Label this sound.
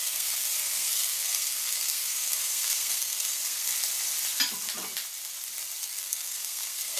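frying pan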